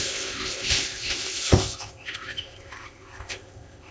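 Kitchen faucet running while hands are washed under it, with a knock against the sink; the water shuts off about two seconds in.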